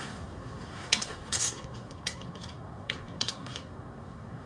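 Irregular sharp metal clicks and ticks from a socket wrench working the 10 mm nuts on the oil filter cover of a 2014 Suzuki DRZ-125L engine. The clicks come singly and in short clusters, with a brief rattle about one and a half seconds in.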